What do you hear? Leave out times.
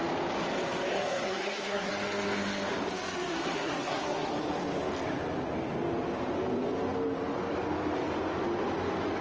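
Several dirt-track race trucks' V8 engines running together around the track, their pitch rising and falling as they accelerate and lift off.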